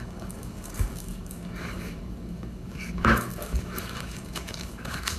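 Handling of a round cardboard gift box and its lid: light rustling and small knocks, with one sharp knock about three seconds in as the lid is lifted.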